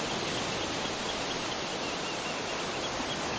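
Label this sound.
waterfall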